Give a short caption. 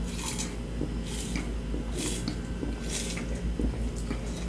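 Soda sipped through a plastic straw from a can.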